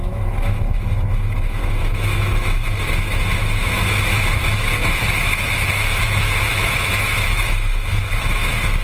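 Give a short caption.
Ford Mustang driving on a race track, heard from a camera mounted outside the car: engine and road noise under heavy wind rumble on the microphone.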